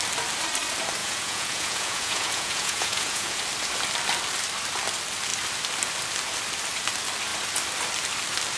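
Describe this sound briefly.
Steady rain falling.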